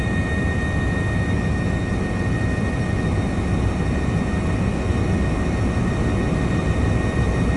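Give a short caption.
Airbus H145 twin-engine helicopter in flight, heard on board.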